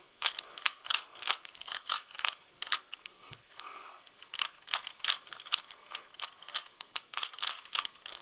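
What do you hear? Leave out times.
Rubik's Cube being turned quickly by hand: rapid runs of plastic clicking and clacking as the layers snap round, broken by short pauses.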